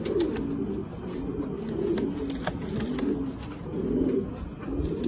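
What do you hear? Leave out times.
Domestic pigeons cooing, a low rolling coo repeated over and over, with a few faint clicks.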